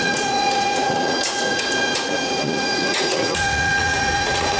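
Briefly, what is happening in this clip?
Working noise in an aircraft cargo hold: a steady high-pitched whine with scattered metallic clicks and knocks.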